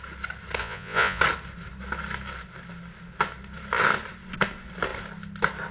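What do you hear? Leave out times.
Plastic bubble wrap crinkling and rustling as it is handled and unwrapped.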